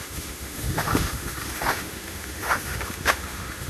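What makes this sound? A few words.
footsteps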